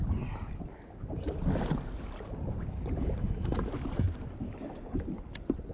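Wind buffeting the microphone on a small boat at sea, with water moving against the hull and a few light knocks from gear being handled.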